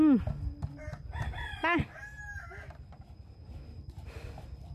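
A rooster crows once, a pitched call of several notes ending in a held tone, about one and a half seconds in. A short, loud pitched cry comes just before it at the start.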